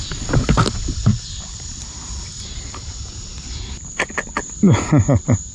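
Evening crickets chirring steadily, with clicks and knocks as a small blue catfish is handled in a boat. A few loud, short grunting sounds with falling pitch come near the end.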